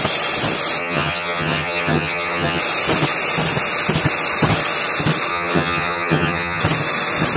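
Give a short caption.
Power tool fitted with an old tile cutting disc, grinding the teeth of a bandsaw blade to sharpen them. It makes a loud, steady hiss with many short, irregular knocks underneath.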